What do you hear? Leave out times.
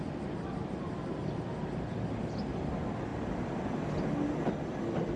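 Kintetsu electric train pulling out and passing close by, its traction motors whining upward in pitch as it gathers speed.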